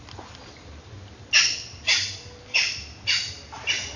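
A bird in the mangroves giving a series of five loud, harsh calls in quick succession, about two a second, starting about one and a half seconds in.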